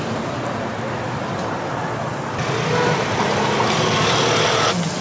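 Steady street noise, a hiss that gets louder and brighter about halfway through and cuts off sharply near the end.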